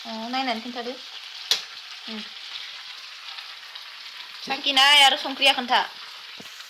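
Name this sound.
hiss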